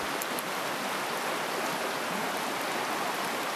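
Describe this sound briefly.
Rushing stream water running over rocks.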